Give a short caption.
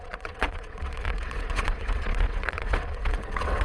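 Cyclocross bike ridden hard over rough grass and leaf-covered dirt: tyres crunching on the ground and the frame rattling with frequent knocks, over a steady low rumble on the handlebar-mounted camera.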